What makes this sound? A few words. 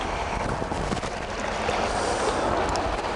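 sea waves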